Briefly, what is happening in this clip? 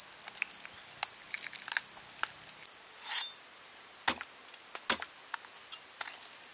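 Scattered sharp cracks and snaps, in two bunches, as a raw duck's rib cage and joints are cut and broken apart with a knife and by hand. Behind them runs a steady high insect drone.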